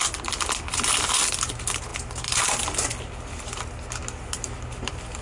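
Foil wrapper of a Panini Chronicles Draft Picks trading-card pack crinkling and tearing as it is ripped open by hand. The crinkling dies down after about three seconds, leaving a few faint ticks.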